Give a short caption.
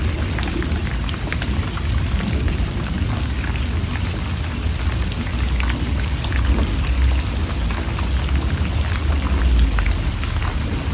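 Steady rain falling.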